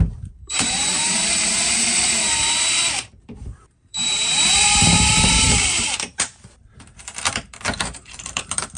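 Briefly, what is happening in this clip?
Cordless drill backing out the two screws of a shower head wall plate.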